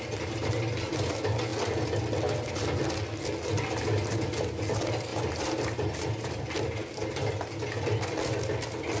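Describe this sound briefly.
Industrial wood shredder running under load, its drive humming steadily while the toothed cutter shaft chews through wooden boards with dense, continuous cracking and crunching.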